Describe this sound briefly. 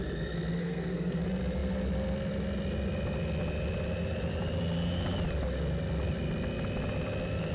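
Motorcycle engine running while riding in traffic, its pitch rising and falling gently as the bike speeds up and eases off, over a steady rushing noise.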